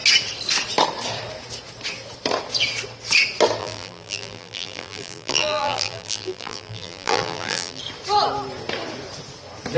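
Tennis rally: a ball struck by rackets and bouncing on a hard court, sharp pops every second or two, with spectators' voices in between.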